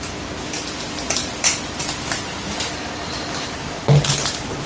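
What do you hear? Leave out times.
Scattered sharp clicks and taps of a crow's beak pecking at an apple and its claws on a sheet-metal tabletop.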